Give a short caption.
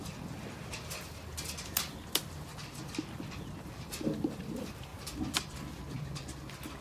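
Sheep feeding at a metal trough: scattered knocks and clicks as muzzles and hooves strike the trough and the ground.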